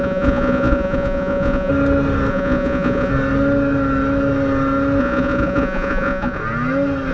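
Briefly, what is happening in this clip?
Snowmobile engine running at a steady pitch under load.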